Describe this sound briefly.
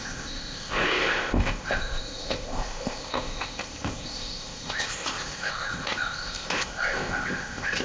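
A metal spoon stirring beans in a stainless steel pan on a grill.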